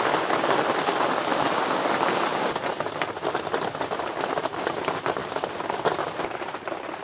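Steady rain falling: a dense, even hiss with many small drop ticks, easing a little near the end.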